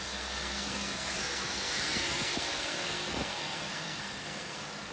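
Street traffic: a low engine hum for the first couple of seconds, then a broad rush of passing vehicles that swells through the middle.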